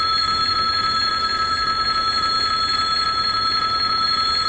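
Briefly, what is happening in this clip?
Railway level-crossing warning bell ringing continuously with a steady, high-pitched tone, signalling that a train is approaching and the crossing is closed.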